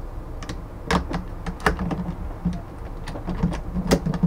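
Irregular light clicks and rattles of a Thompson Center Compass bolt being handled and slid back into the rifle's receiver, with a few sharper clicks among them.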